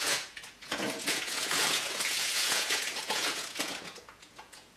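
Clear plastic wrapping crinkling and crackling as it is pulled off a small cardboard pen box: a sharp crackle at the start, then a few seconds of dense crinkling that fades out near the end.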